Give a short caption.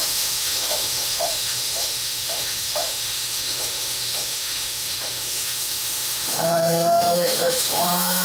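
Shallots and garlic frying in melting butter in a skillet, a steady sizzle as they are stirred with a spoon.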